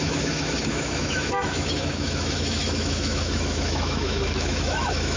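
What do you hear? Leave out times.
A vehicle running steadily along a road.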